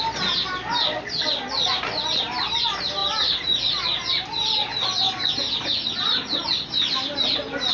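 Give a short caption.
Chickens.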